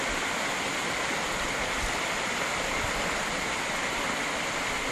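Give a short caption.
Small waterfall spilling over rocks into a shallow pool: a steady rushing splash of falling water, even throughout.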